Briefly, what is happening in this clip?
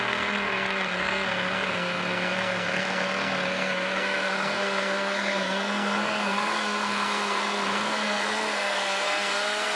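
Modified pulling tractor's engine running flat out under load as it drags the weight sled, loud and steady with a held pitch.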